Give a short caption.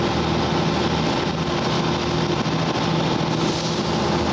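Darjeeling Himalayan Railway narrow-gauge diesel locomotive sounding its horn.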